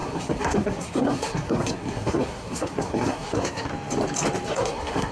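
Footsteps of several pallbearers in boots climbing an aircraft's metal loading ramp, an uneven run of knocks about two a second. A faint steady high tone runs underneath.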